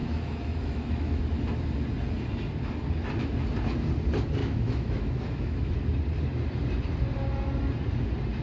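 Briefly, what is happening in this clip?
Loaded freight wagons, grain hoppers and box cars, rolling past: a steady heavy rumble of steel wheels on the rails with scattered clacks.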